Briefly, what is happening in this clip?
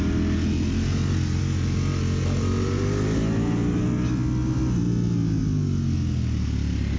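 Ducati Streetfighter V4's V4 engine, held in first gear, revving up and down over and over as the motorcycle accelerates out of tight corners and eases off into the next ones.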